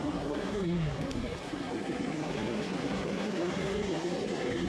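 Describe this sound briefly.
Steady rushing of a fast-flowing river over rapids, with wind buffeting the microphone.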